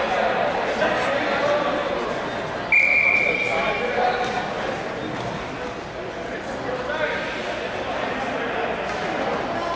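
A hockey referee's whistle blown once, a short steady high-pitched blast about three seconds in, over a murmur of arena spectator voices.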